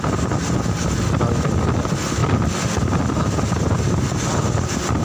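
Motorcycle engine of a Philippine tricycle running steadily while riding along the road, with wind rushing on the microphone.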